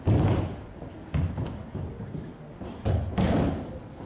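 Bodies hitting the mat as the attacker is thrown in aikido free technique and takes breakfalls: several heavy thuds, one near the start, one about a second in and two close together past three seconds.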